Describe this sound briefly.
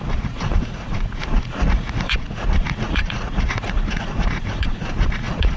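Footsteps crunching on a loose gravel road at a steady walking pace, with sharp clicks among the steps, over low wind rumble on the microphone.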